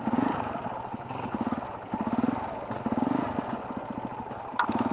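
Motorcycle engine running in surges that rise and fall back about once a second, as on a rough trail. Two sharp knocks come about half a second apart near the end.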